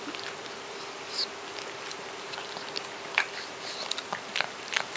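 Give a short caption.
A Japanese Chin gnawing and licking a chew bone.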